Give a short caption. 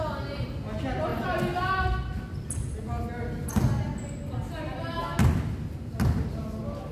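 Basketball bouncing on a hardwood gym floor during play, in repeated short thuds, with players' and spectators' voices echoing in the hall.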